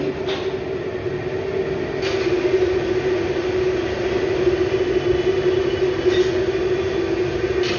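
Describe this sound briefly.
Blower-fed kitchen burner under a large kadai running with a steady roar and hum, over the sizzle of chicken pakoras deep-frying in hot oil. A few brief clinks of the metal skimmer against the pan.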